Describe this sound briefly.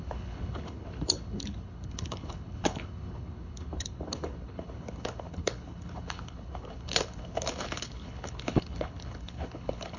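Mystery-mini blind-box packaging being torn open and crinkled by hand.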